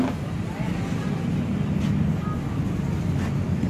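Steady low rumble of road traffic from the street beside the stall. A single sharp knock sounds just after the start.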